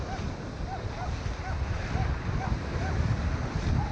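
Wind buffeting the microphone over surf washing through the shallows, with a faint run of short, arching chirps repeating two or three times a second.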